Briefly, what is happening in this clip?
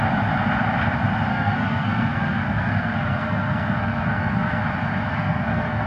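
A John Deere S690 combine harvesting corn and a John Deere 9410R tractor pulling a grain cart alongside it, their engines and machinery running steadily together while the combine unloads on the go.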